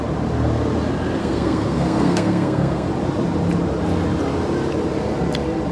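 Steady low rumble of background road traffic, with a few faint clicks.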